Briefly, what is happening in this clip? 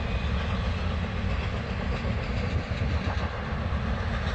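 Long intermodal freight train loaded with containers and trailers rolling steadily past at a distance: a continuous low rumble of wheels on rail with some clickety-clack.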